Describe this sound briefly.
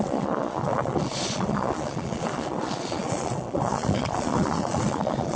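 Wind buffeting the microphone.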